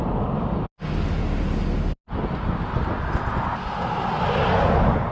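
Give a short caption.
Wind noise on a handheld GoPro's microphone while cycling beside a road, with passing traffic.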